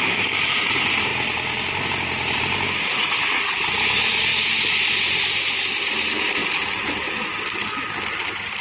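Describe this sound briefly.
Diesel engine of a Terex backhoe loader running and revving as the machine drives and lifts a bucketful of stone ballast. The engine rises and falls several times.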